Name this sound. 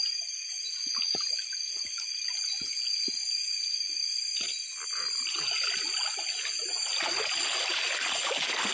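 water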